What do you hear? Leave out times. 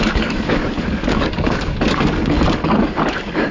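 Ride noise of a Specialized Kenevo e-mountain bike on a fast dirt singletrack descent: tyres rolling over dirt and roots, and chain and frame rattling with constant irregular knocks over a low rumble.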